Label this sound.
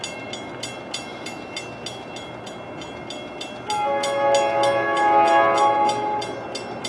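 crossing bell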